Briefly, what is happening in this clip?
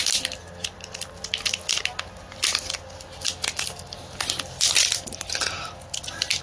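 Foil Pokémon booster pack wrapper being crinkled and torn open.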